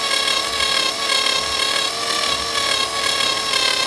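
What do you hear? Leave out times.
Cordless drill boring a pin hole through a metal shaft held in a vise: a short first burst.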